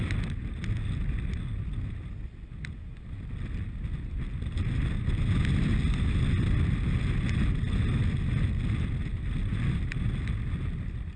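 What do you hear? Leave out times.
Strong wind buffeting the microphone in a gusting rumble, over choppy water lapping, with a few faint clicks.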